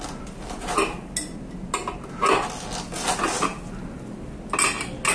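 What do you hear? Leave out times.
Irregular sharp metallic clinks and knocks of a tool working the axle nut of a gearless e-bike hub motor, turned to draw the stator into its magnet-lined casing.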